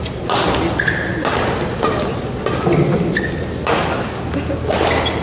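Badminton rally: rackets strike the shuttlecock with sharp clicks about once a second, four times, with short squeaks of players' shoes on the court mat between the hits.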